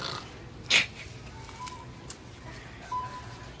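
Supermarket checkout barcode scanner giving a few short, high, steady beeps as the cashier scans groceries. A short, sharp noisy burst comes about a second in.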